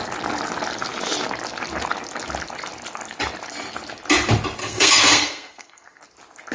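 Pumpkin-and-coconut-milk stew (ginataang kalabasa) bubbling in a steel stockpot, the bubbling fading as it comes off the boil with the burner just turned off. About four seconds in come two louder clattering knocks of kitchenware, then the sound cuts off suddenly.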